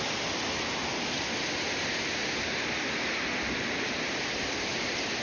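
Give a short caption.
Steady rushing of a river's flowing water, a dense even noise.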